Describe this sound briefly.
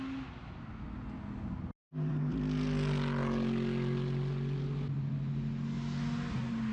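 Race cars passing on the circuit one after another, loud engines rising in pitch under acceleration and falling on downshifts and braking, often with two cars heard at once.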